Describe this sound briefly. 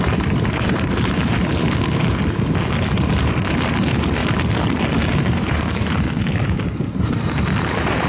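Wind buffeting the microphone of a camera on a moving motorcycle, a steady rushing rumble with the bike's engine and tyre noise underneath.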